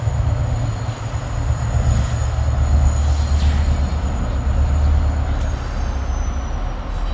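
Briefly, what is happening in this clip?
Irish Rail 071-class diesel-electric locomotive 081, its EMD 12-cylinder two-stroke diesel engine running with a deep steady rumble as it pulls away.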